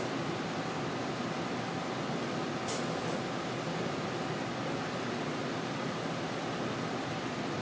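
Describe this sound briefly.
Steady fan-like hum of running equipment.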